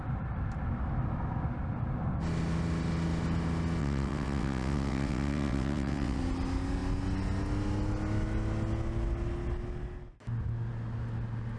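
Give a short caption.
Exhaust of the 2023 Porsche 911 Carrera T's twin-turbo 3.0-litre flat-six under way: the revs climb through a gear.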